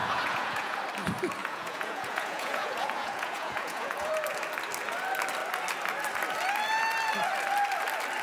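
Studio audience clapping and laughing after a punchline, with scattered whoops and shouts rising over the applause in the second half.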